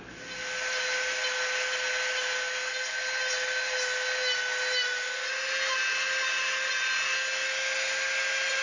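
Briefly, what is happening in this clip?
Dremel rotary tool with a sanding drum running at a steady high speed, a constant whine, as it sands and rounds off the edges of EVA foam.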